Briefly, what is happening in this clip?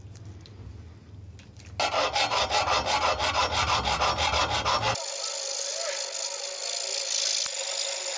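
Hand file rasping across the bare metal body of an antique cast grater held in a vise, metal scraping on metal.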